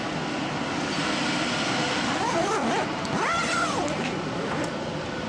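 Steady whoosh of GPU mining-rig fans and a large inline exhaust fan, with a zipper drawn along the hydroponics tent's door flap around the middle, its rasp rising and falling in pitch as it is pulled.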